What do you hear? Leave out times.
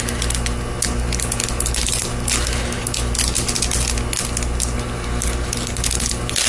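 Crinkling and crackling of a small clear plastic jewelry bag being handled.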